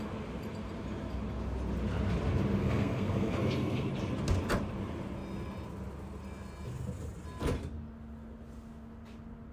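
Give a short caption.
Bombardier Flexity Berlin tram heard from inside, running with rumbling noise and scattered sharp clicks and knocks.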